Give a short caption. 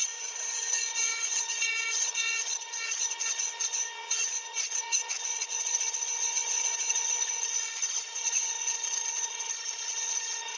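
Table saw with a drill-driven turning rig running steadily while a square board is spun against the blade and cut round.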